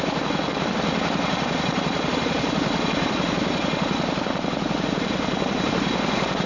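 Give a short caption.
CH-47 Chinook tandem-rotor helicopter hovering low while lifting a water-filled firefighting bucket on a long line: a loud, steady, rapid rotor beat with a high steady whine on top.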